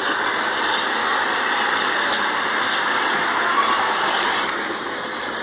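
A steady, noisy drone with no clear pitch, the kind of sound passed off as mysterious 'strange sounds in the sky'.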